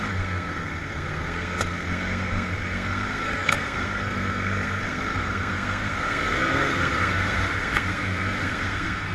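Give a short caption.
Suzuki LT-Z400 quad's single-cylinder four-stroke engine running under load while it is ridden over snow, its pitch rising and dipping with the throttle.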